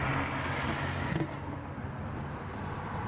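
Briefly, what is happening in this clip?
Ford SVT Lightning's supercharged 5.4-litre V8 running at idle, a steady low hum.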